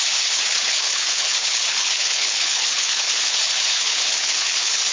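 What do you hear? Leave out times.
Small waterfall splashing steadily into a pool: an even, unbroken rushing hiss.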